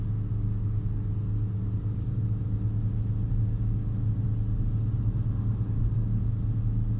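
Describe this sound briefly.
Tuned VW Golf TDI turbodiesel engine pulling hard under load, heard from inside the cabin over tyre and road noise.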